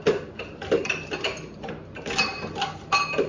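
Dishes and kitchen utensils being handled on a counter: an irregular string of sharp knocks and clinks, several ringing briefly.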